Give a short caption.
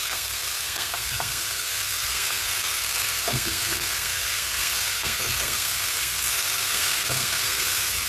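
Tofu cubes, onions and bell pepper strips sizzling steadily in oil in a frying pan, stirred with a wooden spoon that scrapes and knocks against the pan now and then.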